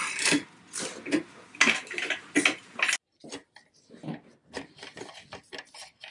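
Gloved hands working the metal mask frame and mask frame knob of a dental phantom head: irregular clicks, knocks and rubbing as the knob is loosened to lower the frame. The sounds are busier and louder in the first three seconds, then turn to lighter scattered ticks.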